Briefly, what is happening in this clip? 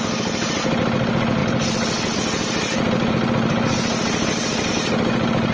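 Circular sawmill blade driven by a 24 hp diesel engine, ripping mahogany planks under load. The engine and blade drone steadily.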